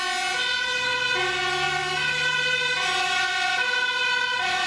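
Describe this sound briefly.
Dutch fire-brigade two-tone sirens alternating high and low notes, two of them overlapping out of step, as fire vehicles respond with priority.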